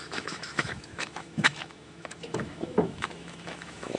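Footsteps at walking pace, a series of short steps roughly two a second.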